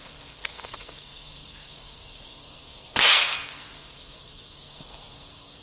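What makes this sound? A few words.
rifle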